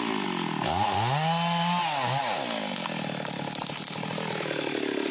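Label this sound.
chainsaw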